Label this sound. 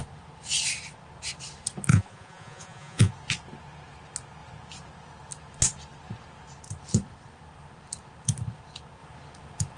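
plastic bricks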